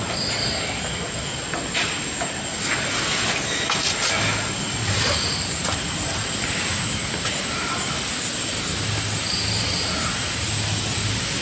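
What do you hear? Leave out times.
Forest ambience.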